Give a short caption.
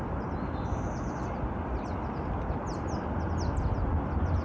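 Small birds chirping repeatedly in short high calls over a steady outdoor rush.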